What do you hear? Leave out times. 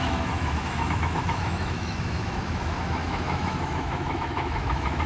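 Heavy diesel earthmoving machinery at work, a bulldozer and dump trucks.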